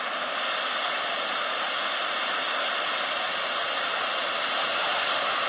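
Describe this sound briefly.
The GP70 gas turbine of a 1/6-scale coaxial K-Max model helicopter, running on the ground as its rotors spin up: a steady rushing hiss with a high whine that slowly rises in pitch.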